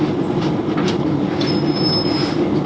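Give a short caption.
Class 357 Electrostar electric train running steadily, heard from inside the carriage: a steady rumble with scattered clicks from the rail joints.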